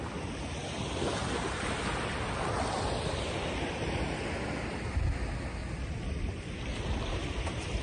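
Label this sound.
waves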